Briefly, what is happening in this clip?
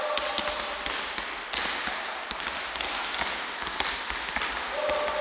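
A basketball being dribbled on a hardwood sports-hall floor, the bounces ringing in the large hall, with short high squeaks from shoes on the court.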